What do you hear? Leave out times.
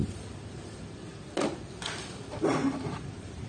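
Hard plastic toys being handled and set down on a tray.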